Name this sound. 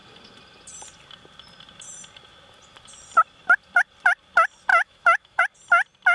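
turkey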